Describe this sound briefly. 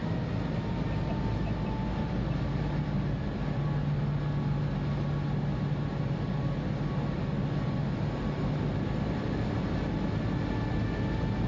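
Inside the cabin of a tuned, turbocharged Seat Ibiza Cupra at sustained high Autobahn speed: a steady engine drone under heavy wind and tyre noise, with the engine note drifting slowly up and down.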